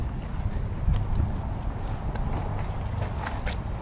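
Walking on a paved path while pushing a stroller: footsteps tapping over a low rumble of the stroller's wheels rolling.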